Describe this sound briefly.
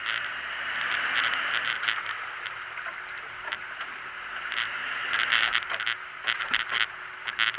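A Jeep's tyres sloshing through wet snow and muddy meltwater on a trail.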